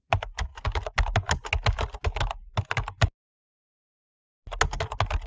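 Computer keyboard typing: a fast run of key clicks for about three seconds, a pause of over a second, then a second run of clicks near the end.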